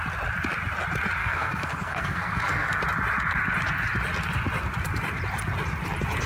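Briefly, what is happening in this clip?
Hoofbeats of an unshod paint mare on the move: a steady run of short, irregular thuds and clicks over a constant hiss.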